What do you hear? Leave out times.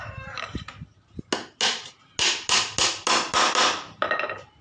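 A small hammer tapping pieces of a wooden bird-cage frame together.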